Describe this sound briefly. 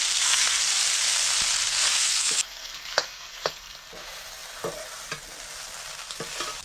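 Fried rice stir-frying in a pan, a utensil scraping and clicking against the pan as it is stirred.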